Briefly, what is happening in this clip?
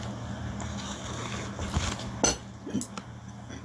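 Plastic chopsticks clicking and tapping against a plastic food container and a ceramic bowl while picking up noodles and vegetables.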